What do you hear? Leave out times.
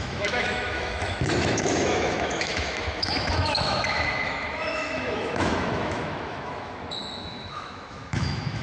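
Indoor five-a-side football in a sports hall: repeated sharp ball kicks and bounces off the hard court floor, short high squeaks of shoes on the court, and players calling out.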